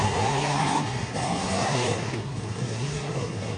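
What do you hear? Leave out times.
Several demolition derby cars' engines revving hard, pitch rising and falling over and over as the cars push and ram one another.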